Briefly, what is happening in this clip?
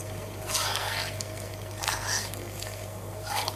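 A spoon scooping soft mashed pumpkin filling out of a pan onto a pastry base.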